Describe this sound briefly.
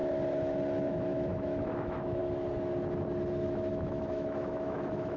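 Outboard motor running at a steady speed and pitch with the boat under way, a constant drone over rushing noise.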